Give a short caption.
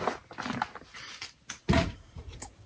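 Handling noises as cross-stitch projects are moved: rustling and light irregular clicks.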